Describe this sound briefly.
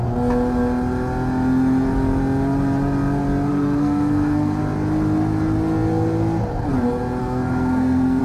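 BMW E36 323i's inline-six engine under hard acceleration, revs climbing steadily.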